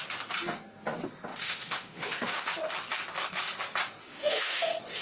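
Hand salt grinder being twisted over food, its mechanism crunching salt crystals in a quick run of gritty clicks, with a louder burst of grinding about four and a half seconds in.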